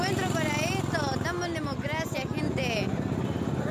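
Several people shouting and yelling over the steady running of a nearby vehicle engine.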